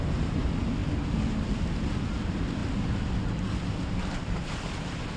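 Wind buffeting the microphone over the wash of waves, with a boat's motor running underneath.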